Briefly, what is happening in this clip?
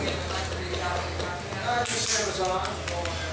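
Indistinct speech in a room with people at tables, over a steady low hum.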